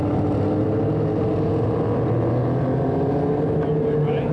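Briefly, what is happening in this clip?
A pack of dwarf cars' motorcycle engines running together in a steady drone.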